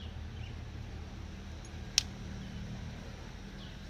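Steady low background hum with one sharp click about two seconds in, and a few faint short high chirps.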